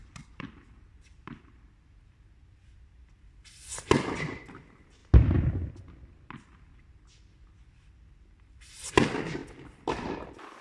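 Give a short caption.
Tennis balls struck by rackets and bouncing on an indoor hard court: a few sharp, echoing pops in small clusters.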